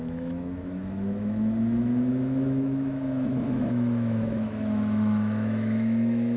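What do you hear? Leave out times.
KTM X-BOW GT-XR's Audi 2.5-litre turbocharged five-cylinder engine revving and accelerating in repeated pulls, its pitch climbing and dropping again and again.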